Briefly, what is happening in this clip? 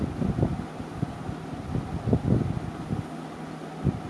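Uneven low rubbing and knocking from a hand and pencil moving over a sketchbook page close to the microphone, muffled like handling noise on the mic.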